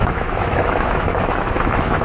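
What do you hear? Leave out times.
Train rolling slowly into a station: a steady rumble from the running gear with scattered rattling clicks, and wind buffeting the microphone.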